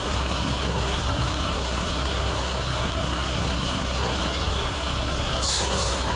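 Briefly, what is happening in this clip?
Wheel loader's diesel engine running steadily as it carries a giant dump-truck tyre on its tyre handler.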